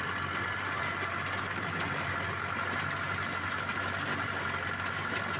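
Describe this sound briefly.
Sonalika tractor's diesel engine running steadily.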